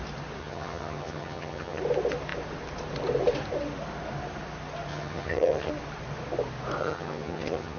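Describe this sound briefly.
Domestic pigeons cooing, faint low coos repeating throughout, with a couple of sharp clicks late on.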